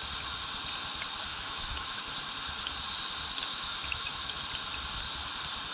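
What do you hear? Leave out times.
A small waterfall pouring steadily into a pool, with water splashing in small sharp ticks. A steady buzz of cicadas runs over it.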